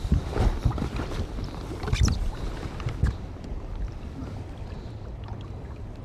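Lake water splashing and sloshing against the boat's side as a musky is held in the water and released. There are a few sharp knocks and splashes in the first half, over a steady low rumble.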